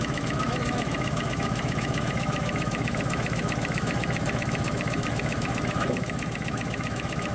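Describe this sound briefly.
Facial tissue folding machine running at production speed: a loud, steady, rapid mechanical clatter from its rolls and folding gear.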